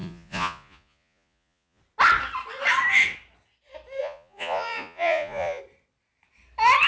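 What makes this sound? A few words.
baby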